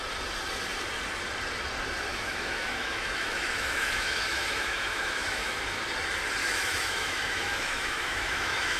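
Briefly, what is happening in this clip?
Steam train at a station.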